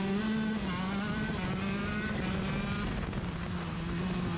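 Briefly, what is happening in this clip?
A racing go-kart's engine heard onboard, lapping the track: its pitch climbs on the straights and drops off into the corners, over and over.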